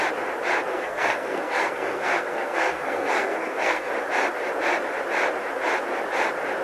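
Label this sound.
lion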